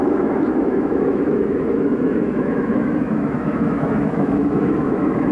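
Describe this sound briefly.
LMS Royal Scot class three-cylinder 4-6-0 No. 46115 Scots Guardsman working a heavy thirteen-coach train in the distance, its exhaust heard as a loud, steady roar without distinct beats.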